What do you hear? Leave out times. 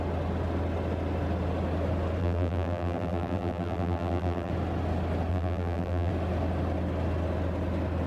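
Truck-mounted rice mill running steadily while milling rice: an unbroken loud machine drone with a strong low hum.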